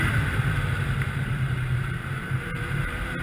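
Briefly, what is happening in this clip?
2002 Yamaha SX Viper 700 snowmobile's two-stroke triple engine running under way, its pitch rising and falling with the throttle.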